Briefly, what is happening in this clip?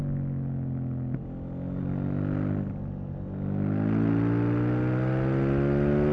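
KTM 790 Duke's parallel-twin engine on the move, its revs climbing in several hard pulls and falling away in between.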